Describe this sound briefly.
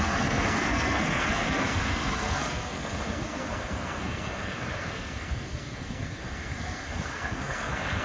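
Ocean surf breaking and washing onto a sandy beach, with wind rumbling on the microphone.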